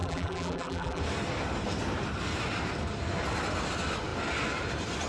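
Freight train cars rolling past: the steady rumble of steel wheels on the rails.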